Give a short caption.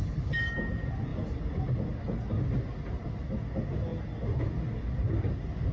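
Tram running along the line.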